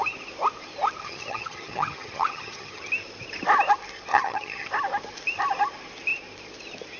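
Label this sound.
wild animals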